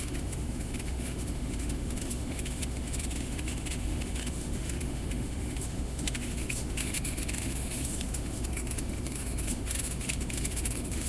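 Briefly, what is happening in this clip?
Pencil scratching and rubbing on paper in many short sketching strokes, over a steady low rumble.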